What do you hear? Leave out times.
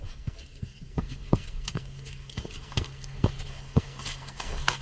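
Hiking boots and trekking-pole tips on a rocky mountain trail: irregular sharp clicks and taps, over a steady low hum.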